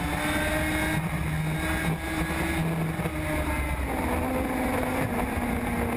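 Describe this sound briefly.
Suzuki RG500 square-four two-stroke racing engine running hard at high revs, heard onboard over wind rush. Its note breaks briefly several times as the rider changes gear.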